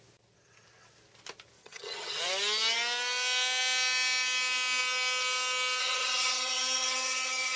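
Small handheld vacuum cleaner switched on about two seconds in, its motor whine rising quickly to a steady high pitch and running on as it sucks up drilling debris. Two sharp clicks come before it starts.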